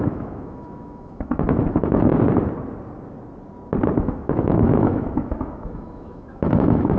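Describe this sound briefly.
Wide starmine fireworks.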